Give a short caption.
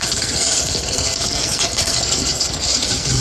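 Motor oil pouring from a 4-litre plastic bottle into a plastic measuring jug: a faint trickle.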